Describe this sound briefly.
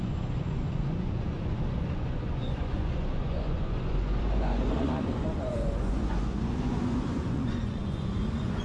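Steady low rumble of wind and road noise on a handlebar-mounted camera while a Yamaha scooter rides slowly through dense traffic, with cars and trucks around it. A voice talks briefly a few times over the noise.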